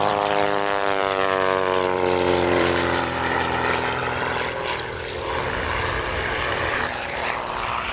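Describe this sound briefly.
Pitts Special aerobatic biplane's piston engine and propeller in a display flight.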